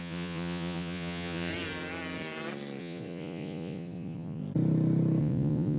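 Drag-racing ATV engines running hard down a dirt strip, their pitch wavering, dropping sharply about two and a half seconds in, then fading. About five seconds in, a louder, steady engine note of a close-by drag quad cuts in.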